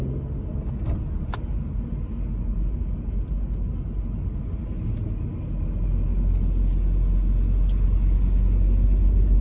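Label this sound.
car interior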